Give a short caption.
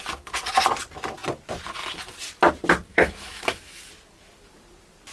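Heavy 300gsm hot-pressed cotton watercolour paper being handled: a folded sheet is slid inside another, rustling and scraping faintly.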